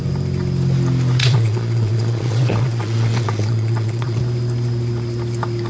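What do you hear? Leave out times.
Norwegian Forest Cat eating from a bowl, with small scattered clicks of chewing and licking.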